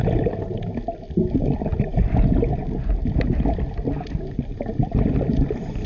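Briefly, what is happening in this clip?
Scuba regulator breathing picked up through an underwater camera: bubbling, rushing exhalations.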